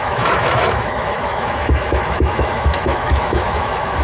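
Soft, irregular low thumps of hands kneading and pressing a sticky silicone-and-cornstarch putty, like working bread dough, with a short hiss just under a second in.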